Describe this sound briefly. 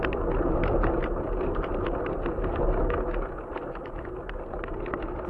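Wind buffeting the microphone of an action camera riding on a flying kite.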